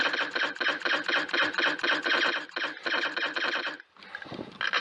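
Airsoft rifle firing long full-auto bursts: a rapid, even rattle of shots that breaks off about four seconds in, followed by one short burst near the end.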